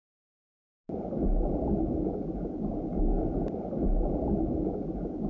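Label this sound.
underwater ambience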